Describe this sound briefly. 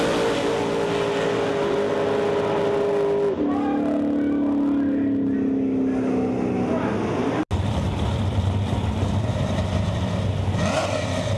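Outlaw Drag Radial race cars launching side by side and running down the drag strip at full throttle, their engine note climbing and dropping in steps through the gear changes. Two separate passes.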